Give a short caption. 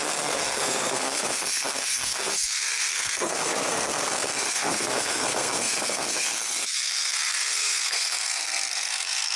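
Electric angle grinder cutting through a steel nut welded onto a washer. The motor's whine falls in pitch several times as the disc bites into the metal.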